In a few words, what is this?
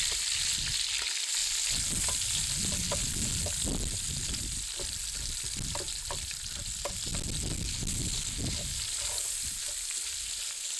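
frying onion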